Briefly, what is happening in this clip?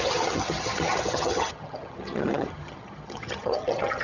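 Tap water running and splashing into a basin while pig intestines are washed in it by hand.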